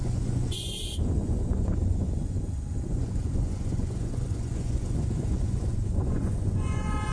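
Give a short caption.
Steady low rumble of a vehicle driving along a winding mountain road, with a vehicle horn sounding.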